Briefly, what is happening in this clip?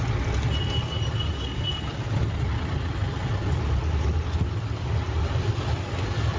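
A diesel passenger jeepney's engine and road noise rumble steadily, heard from inside the open-backed passenger cabin.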